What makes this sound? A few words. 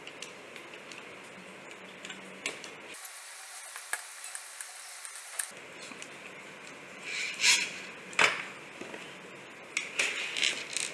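hand tools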